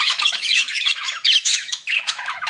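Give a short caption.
Several budgerigars chirping and singing together without a pause.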